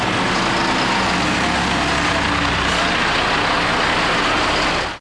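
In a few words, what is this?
ambient noise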